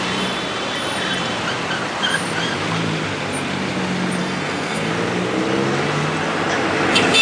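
Road traffic at a city intersection: car engines running and passing at low speed. Near the end there is a brief, loud high-pitched sound.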